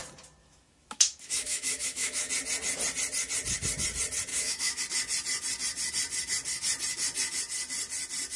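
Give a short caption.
A hand file scraping in repeated strokes along a jackfruit-wood axe handle held in a vise, shaping the wood.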